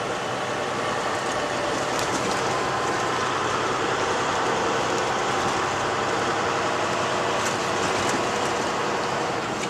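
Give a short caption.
Cab interior of a Volvo 880 semi tractor driving bobtail: steady diesel engine and road noise.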